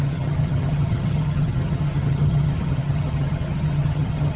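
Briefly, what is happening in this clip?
Steady low rumble of a car cruising on a highway, heard from inside the cabin: road and engine noise.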